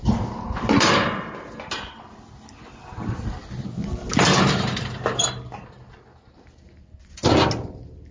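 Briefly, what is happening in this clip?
A series of irregular heavy knocks and clanks.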